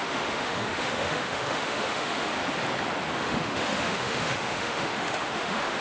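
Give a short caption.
Small waves breaking and washing up onto a sandy beach: a steady rush of surf that swells and eases slightly.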